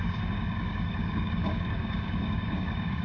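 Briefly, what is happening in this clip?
A low background of motorcycle engines running.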